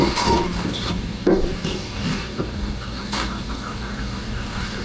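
Metal clinks and scrapes with a few sharp knocks, the loudest about one and a half seconds in, from tools and parts being handled at a truck's rear suspension during a bump-stop install.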